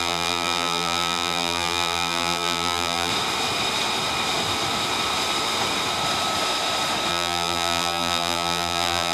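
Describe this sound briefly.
F-35B's Pratt & Whitney F135 turbofan running steadily on the flight deck: an even jet rush with several high, steady whine tones, holding the same level throughout without spooling up.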